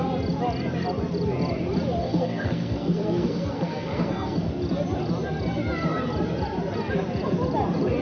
провулок Прибузький, Вінниця, Вінницька область, Україна - Alley12,7sound16makeshiftbeach
Ukraine / Vinnytsia / project Alley 12,7 / sound #16 / makeshift beach